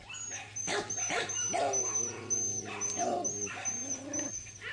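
Puppies yipping and barking while they play, with short high yelps about a second in, then longer whiny vocalising.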